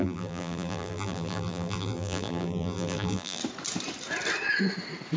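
A pug smacking its lips and snuffling as it takes a treat from a hand. About three seconds in, the sound cuts to quieter pug snuffles and small clicks.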